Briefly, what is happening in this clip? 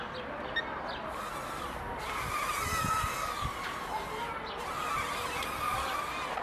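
Syma X12S Nano micro quadcopter's four tiny motors whining, the pitch wavering up and down as the throttle and direction change.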